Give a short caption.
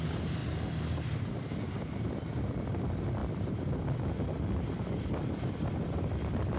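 Wind rushing over the microphone of a moving motorbike, with the motorbike's engine running steadily beneath it.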